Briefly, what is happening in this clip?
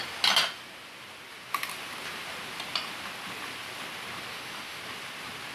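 Steady hiss in the background.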